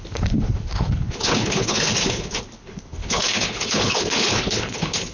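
Close rustling and handling noise, with fabric brushing against the microphone, as gear is pulled from a pickup's bed. It comes in two stretches with a short lull about three seconds in.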